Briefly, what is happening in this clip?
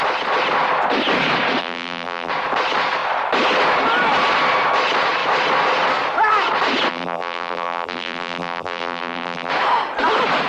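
Film gunfight soundtrack: revolver shots going off in dense, rapid succession.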